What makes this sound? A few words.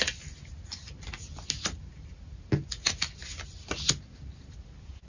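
playing cards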